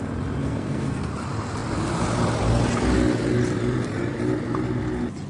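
Car engine and road noise from moving traffic, growing louder toward the middle, then dropping off suddenly near the end.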